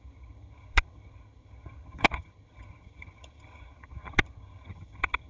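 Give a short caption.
Rustling and swishing of tall dry grass as a person pushes through it on foot.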